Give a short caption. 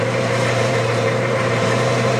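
Clausing metal lathe running steadily in back gear at slow speed while a single-point tool takes thread-cutting passes near full depth on a two-start thread: a steady mechanical hum and whine.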